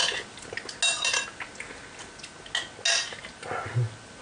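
A spoon clinking against a dish as someone eats soup: several separate sharp clinks, some ringing briefly, with a small cluster about a second in and two more near three seconds.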